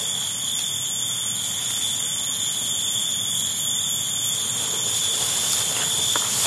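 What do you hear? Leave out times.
Night insects trilling in a steady chorus, one continuous high tone.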